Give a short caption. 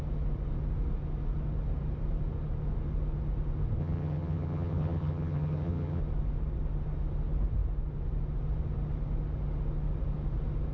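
Steady road noise of a car cruising at highway speed, heard from inside the cabin: a constant low drone with an even rush above it.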